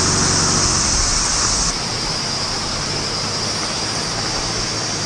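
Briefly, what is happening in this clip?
Toyota HiAce van's engine running as it pulls away over a gravel track.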